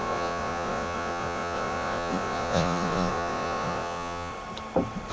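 A steady hum with a faint, constant higher whine. There are a few soft knocks and water sounds: one small click just after the start, a short cluster about two and a half seconds in, and one sharper knock near the end.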